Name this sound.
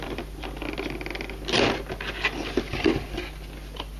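packaging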